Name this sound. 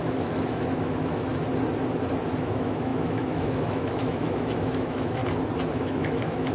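bearing scraper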